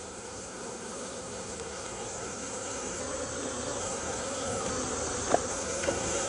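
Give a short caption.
Honeybees buzzing around an open hive, the buzz swelling steadily louder as more of the disturbed colony takes to the air; the bees are a little testy.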